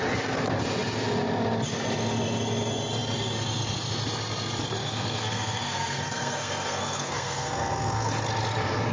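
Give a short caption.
Automatic brass padlock-body machine running, cutting and milling brass blanks: a dense, steady machining noise over motor hum.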